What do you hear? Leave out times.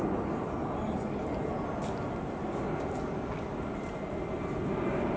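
Diesel locomotive hauling a rake of coaches, its engine and wheel noise growing steadily louder as it approaches and passes close by.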